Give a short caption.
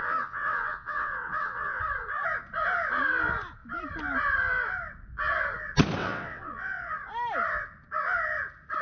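Crows cawing without pause in a dense chorus, broken by four shotgun shots.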